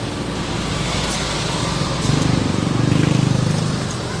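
Kawasaki Barako II's single-cylinder engine running with a steady low hum. It swells louder about halfway through, then settles back.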